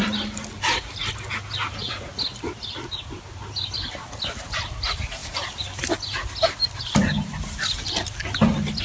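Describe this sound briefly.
Two dogs play-fighting, with short whines and yips throughout.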